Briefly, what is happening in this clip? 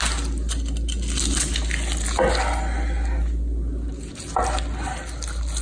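Tomahawk ribeye steaks sizzling on a grate over a charcoal fire while being basted with butter, a steady hiss flecked with small crackles.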